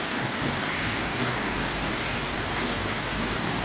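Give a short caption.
Steady rain falling on trees and corrugated metal sheet roofs, an even hiss throughout.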